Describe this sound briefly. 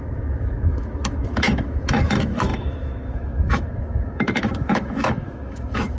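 Steel combination wrench clicking and clinking on a brass bulkhead air fitting as it is tightened into a truck's cab floor.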